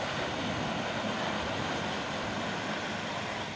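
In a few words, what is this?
surf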